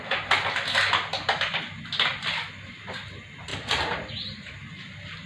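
Rummaging in an open refrigerator for a drink: a run of irregular knocks, clinks and rattles of items being moved, dying away near the end.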